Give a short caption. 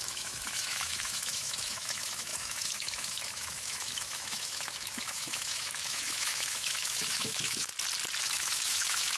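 Oil sizzling and crackling steadily around a whole fish frying in a pan over a wood fire, growing gradually louder.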